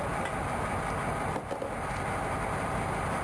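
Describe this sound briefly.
A boat's engine running with a steady low rumble.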